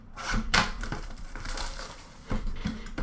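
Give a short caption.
Hockey cards and their pack packaging handled by hand: an irregular string of short clicks and rustles as cards are shuffled and packs are opened.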